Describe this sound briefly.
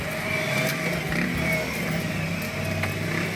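Jeep engine running under light throttle, heard from inside the cab, as it drives a rough dirt trail, with scattered knocks and rattles from the vehicle over the bumps.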